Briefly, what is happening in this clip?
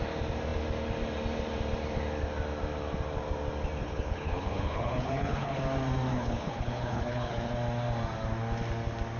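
Mini bike's small engine running steadily.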